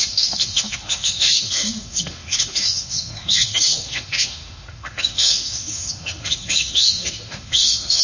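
Baby macaque screaming in repeated shrill, high-pitched distress cries, some short and choppy, some drawn out, while its mother holds it down.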